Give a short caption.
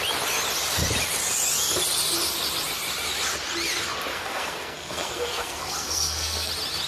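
Electric 1/10-scale 2wd RC stadium trucks racing, their motors whining up and down in pitch as they accelerate and slow through the corners.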